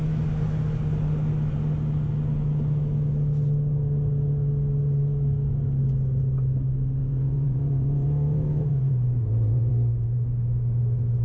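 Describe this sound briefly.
Renault Megane RS with an Akrapovic exhaust being driven, its engine holding a steady low drone.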